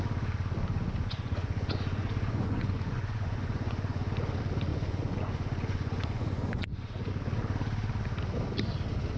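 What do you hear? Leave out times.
Motorcycle engine running steadily while riding a wet, stony dirt trail, with frequent short clicks and knocks along the way.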